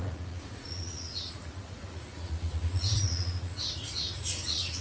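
A bird calling: short, high, falling whistled notes a couple of seconds apart, with a quick burst of chirps near the end, over a faint low hum.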